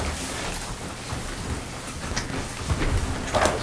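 Low room noise of a group of people shuffling about, with a few faint knocks and clicks.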